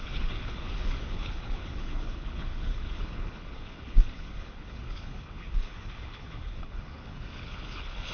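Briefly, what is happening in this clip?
Wind buffeting the microphone over waves washing against shore rocks.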